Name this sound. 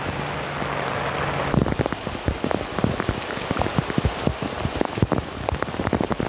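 rain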